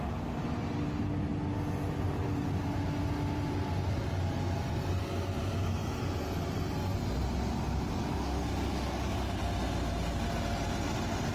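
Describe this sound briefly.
Cat 320D FM forestry excavator's diesel engine running steadily under working load. Hydraulic whine comes and goes in held tones and short rising glides as the boom and Waratah processor head are moved and the upper house slews.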